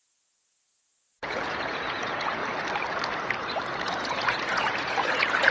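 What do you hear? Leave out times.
Shallow stream water rippling and trickling, with small splashes.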